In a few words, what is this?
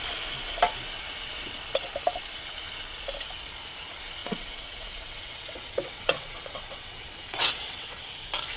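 frying pan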